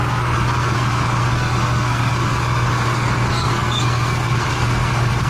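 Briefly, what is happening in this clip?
Cummins 5.9-litre inline-six diesel of a Freightliner MB-55 trolley idling steadily.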